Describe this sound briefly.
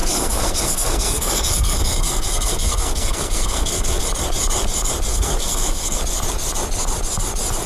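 A chisel blade being sharpened on a wet whetstone: a steady run of fast back-and-forth scraping strokes of steel on stone.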